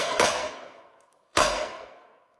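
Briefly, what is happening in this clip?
Handgun gunfire from several shooters firing at once.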